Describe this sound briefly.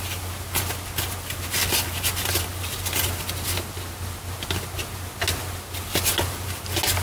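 A stack of glossy football trading cards being thumbed through by hand, one card slid off the pile after another, giving irregular soft clicks of card against card over a steady low hum.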